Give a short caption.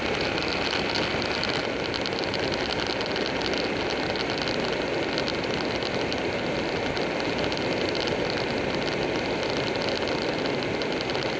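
Motorcycle running at road speed, heard from a camera mounted on the bike: a steady engine drone with rushing road and wind noise.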